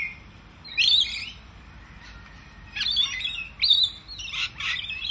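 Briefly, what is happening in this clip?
Birds chirping and calling, many short calls one after another.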